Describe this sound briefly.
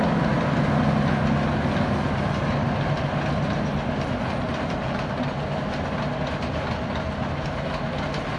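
A diesel-hauled passenger train passes on the line below.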